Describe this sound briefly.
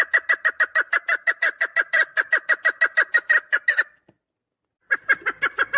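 Chukar partridge calling.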